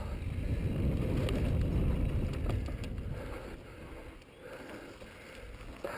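Cannondale Jekyll mountain bike riding down dry, dusty dirt singletrack: tyre noise and bike rattle under a low wind rumble on the microphone. There is a sharp click about a second in, and the rumble eases about four seconds in.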